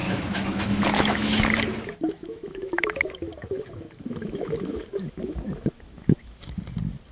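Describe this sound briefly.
A steady low hum under a hiss inside a sailboat's hull.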